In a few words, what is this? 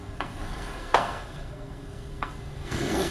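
footsteps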